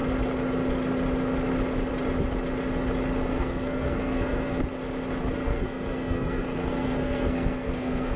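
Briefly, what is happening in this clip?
Detroit Diesel 6-71 two-stroke diesel in a 1950 GMC 970 truck, running steadily at road speed.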